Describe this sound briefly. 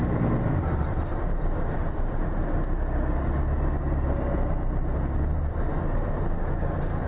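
Onboard a city bus in motion: a loud, steady drivetrain hum whose pitch shifts in steps as the bus speeds up and slows, with a faint high whine rising in pitch a few times.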